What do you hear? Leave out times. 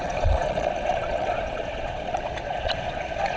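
Muffled underwater sound in a swimming pool, heard through a GoPro Hero3+ camera's waterproof housing: a steady dull hum with gurgling and sloshing water.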